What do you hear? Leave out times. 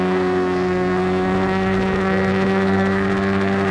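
Onboard engine sound of a Suzuki GSX-R 250 sport bike at speed on a race track.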